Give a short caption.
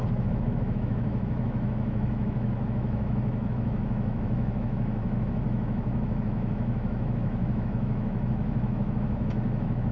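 Semi truck's diesel engine running steadily as the truck drives slowly, heard inside the cab.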